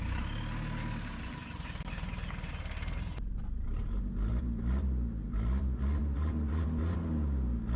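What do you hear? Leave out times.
Nissan Terrano's diesel engine running with its rear exhaust section removed, a loud, open, unsilenced exhaust note as the vehicle pulls out.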